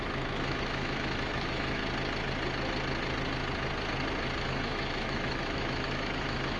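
Cat D6K2 dozer's diesel engine idling steadily.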